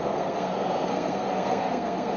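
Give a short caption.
Athens Metro Line 1 train (10th-batch stock) running, heard from inside the carriage: a steady, loud rumble of wheels and running gear.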